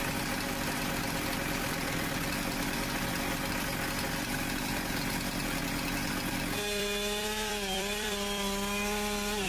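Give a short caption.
Stihl MS 441 chainsaw running, revving high.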